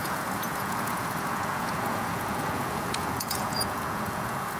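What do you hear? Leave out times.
Hot oil sizzling in a frying pan over a biomass gasifier burner, with a steady rushing sound.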